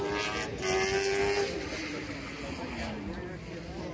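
Race car engine holding a steady pitch for about the first two seconds, then dropping in pitch as it winds down.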